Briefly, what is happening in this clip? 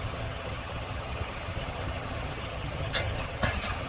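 Beef with lemongrass and chilies sizzling as it fries in a large aluminium pot, stirred with a metal ladle that scrapes and clinks against the pot.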